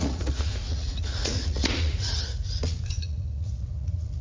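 A few light clicks and clinks in the first three seconds, over a steady low hum and hiss.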